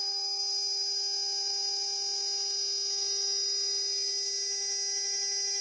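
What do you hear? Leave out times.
CNC router spindle running with a steady high-pitched whine as the bit cuts into a 2.5 cm thick wooden board.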